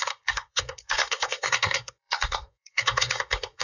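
Computer keyboard typing: quick runs of keystrokes broken by short pauses.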